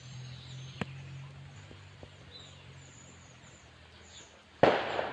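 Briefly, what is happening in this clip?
Outdoor ambience with steady, repeated high-pitched chirping of small animals in the background.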